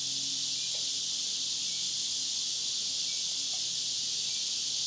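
Steady, high-pitched chorus of insects, unbroken throughout, with faint low drawn-out bullfrog calls beneath it, each lasting about a second and coming several times.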